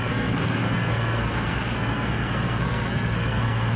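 Underfloor diesel engines of a CrossCountry Voyager multiple unit running steadily, a constant low hum.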